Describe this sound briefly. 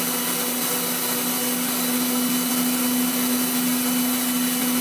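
Waldown tool post grinder on a running lathe, internal grinding the ER40 bore of a collet chuck with coolant: a steady motor whine with a constant hum and a high hiss.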